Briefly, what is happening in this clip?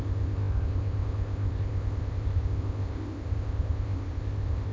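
A ferry's engines droning low and steady with a fast even throb, over the rushing of the churned-up wake.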